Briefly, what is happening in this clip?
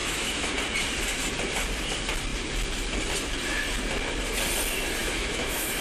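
Container freight train rolling past, its wagons clattering over the rail joints, with short high wheel squeals now and then.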